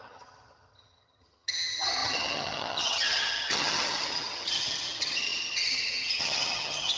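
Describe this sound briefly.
A badminton doubles rally.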